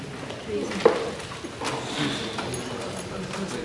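Low murmur of people talking quietly in a large chamber, with scattered clicks and knocks from desks and seats; a sharp knock about a second in is the loudest sound.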